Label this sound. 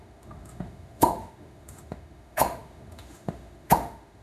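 cupping glass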